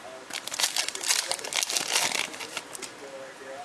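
A Topps Fire football card pack's wrapper crinkling as it is torn open by hand, a dense burst of crackling from about half a second to nearly three seconds in.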